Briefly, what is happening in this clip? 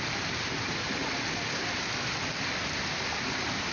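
Monsoon rain falling steadily on wet concrete paving.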